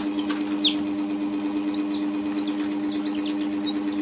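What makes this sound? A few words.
chick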